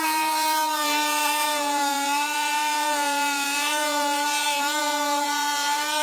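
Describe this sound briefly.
Oscillating multi-tool with a coarse-tooth, Japanese-handsaw-style blade: a steady whine running free.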